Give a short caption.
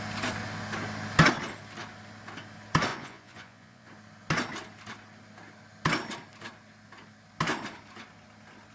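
A 7-tonne hydraulic pile-driving hammer striking a 500 mm PHC prestressed concrete pile.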